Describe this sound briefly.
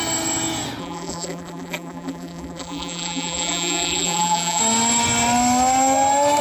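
Electric motor of an RC model airliner whining as the throttle is opened and closed while it taxis on the ground.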